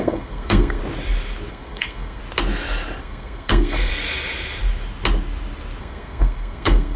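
Computer mouse clicking: about five faint single clicks, one every second or two.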